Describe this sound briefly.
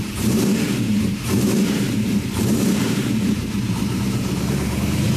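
Freshly built 408 stroker V8 running on its first cold start.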